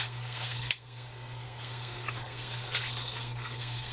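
A paper page of a thin coloring book being turned with a rustle, then a hand rubbing flat across the paper with soft swishes.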